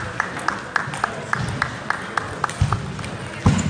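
A table tennis ball bounced over and over, an even run of light pings at about four a second that stops about two and a half seconds in. A dull thump follows near the end.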